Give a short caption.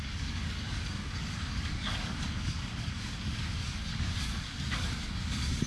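Freight train hopper wagons rolling past: a steady low rumble of wheels on rail, with a few brief creaks and squeals from the wagons.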